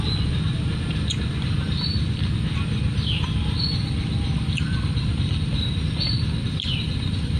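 Outdoor ambience: a steady low rumble with short, high bird chirps every second or two, and a few sharp clicks of chewing.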